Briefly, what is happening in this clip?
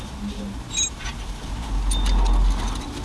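Scattered light metallic clicks and clinks as a CV axle's inner joint is set against the transmission output flange and a bolt is started with a bit driver.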